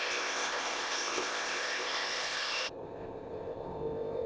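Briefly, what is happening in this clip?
Electric RC rally car with a 2200 kV brushless motor, driving on a dirt track.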